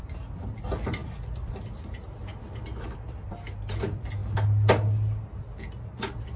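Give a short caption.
Hand pop-rivet gun being handled, loaded and squeezed to set aluminium pop rivets in an aluminium angle rail.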